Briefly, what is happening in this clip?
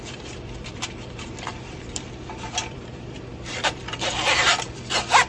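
Nylon harness webbing rustling and sliding through the slots of a metal scuba backplate in short, scattered bursts as the waist belt is threaded on.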